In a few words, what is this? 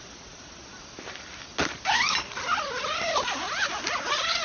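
gear handling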